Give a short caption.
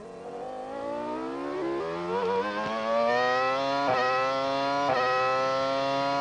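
Formula One McLaren's Mercedes V10 engine heard onboard, accelerating hard out of a slow corner. The note climbs steeply and grows louder.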